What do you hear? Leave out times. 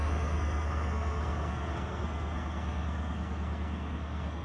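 High Speed Train (InterCity 125) departing: the carriages roll past.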